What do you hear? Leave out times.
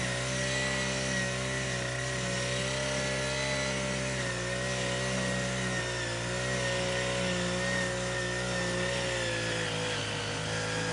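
Backpack grass cutter (brush cutter) engine running at a steady high speed.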